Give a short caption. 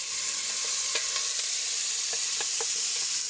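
Chopped onions, garlic, ginger and green chillies frying in hot oil in a stainless steel pot: a steady sizzle, stirred with a wooden spoon, with a few light clicks now and then.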